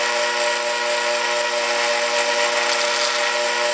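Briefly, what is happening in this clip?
South Bend Model A lathe running under power with a constant, steady whine from its motor and drive while the cutting tool feeds in to turn a taper on a steel nut.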